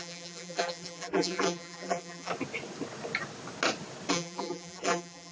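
About seven sharp clicks and taps at uneven spacing, from small objects being handled close to the microphone.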